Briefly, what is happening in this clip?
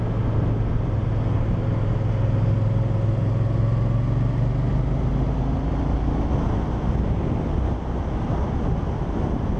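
Yamaha TDM 900 parallel-twin engine running steadily under way, heard from on the bike with wind rushing over the microphone.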